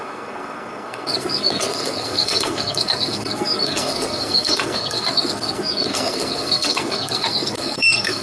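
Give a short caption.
Baby chicks peeping inside a ventilated cardboard shipping box.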